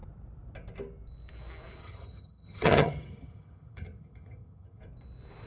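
DeWalt 20V cordless impact driver spinning a nut down with a steady high whine, then hammering in a short, loud rattle about three seconds in as the nut seats. It starts spinning again near the end.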